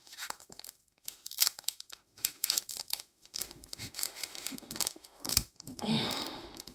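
Foil wrapper of a Pokémon booster pack crinkling and being torn at by hand, in many short crackles with a longer rip-and-crinkle about six seconds in.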